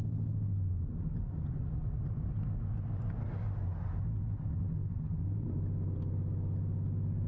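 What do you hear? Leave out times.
Ford Mustang GT's 5.0 V8 running through an open dump exhaust, heard from inside the cabin.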